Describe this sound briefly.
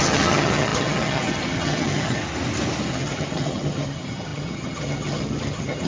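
A diesel-hauled passenger train passing close by.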